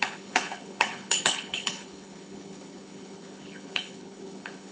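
Spoon clicking against a bowl as jelly is stirred. Quick clicks come several a second for about two seconds, then stop, with two lone clicks later.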